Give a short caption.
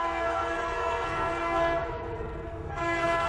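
Passenger train's horn sounding one long, steady blast over the low rumble of the train running.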